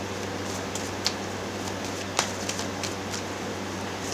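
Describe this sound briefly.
Steady low hum of room background noise, with a few faint, scattered clicks and taps.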